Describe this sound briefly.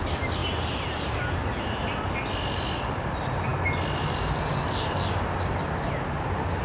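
Outdoor ambience of small birds chirping and singing in short phrases over a steady low rumble.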